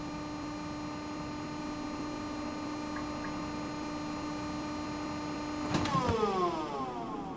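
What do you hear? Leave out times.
Cable car running along its cable with a steady mechanical hum.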